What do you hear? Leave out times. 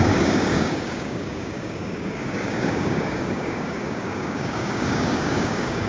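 Small sea waves breaking and washing up a sandy shore.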